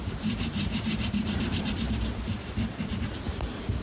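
Crayon colouring on paper in quick back-and-forth scratchy strokes, faint. A single sharp click near the end.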